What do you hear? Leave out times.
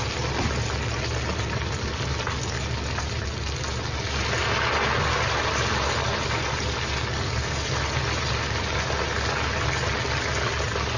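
Hot oil in a pot sizzling and bubbling as wet potato chips are lowered into it with a wire spider strainer.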